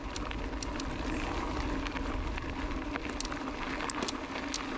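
Scott Genius mountain bike rolling fast over a gravel fire road: tyre noise with a steady hum and many small ticks of grit, and wind rumbling on the camera's microphone.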